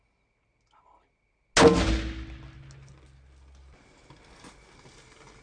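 A single shot from a Smith & Wesson Performance Center 460 XVR revolver in .460 S&W Magnum: one sharp, very loud crack a little under two seconds in that rings and echoes away over the next second or so.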